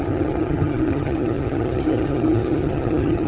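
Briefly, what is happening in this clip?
Wind buffeting the microphone of a bicycle-mounted phone as the bike rolls along a paved road, with a steady hum underneath.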